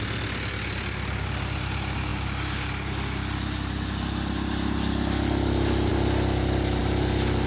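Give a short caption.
Tractor engine driving a cutter thresher that is threshing soybean.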